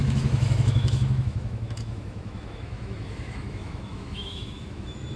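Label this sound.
motorcycle engine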